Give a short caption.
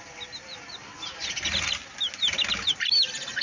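A flock of budgerigars chirping and chattering: a steady stream of short, quick, high chirps, rising and falling in pitch.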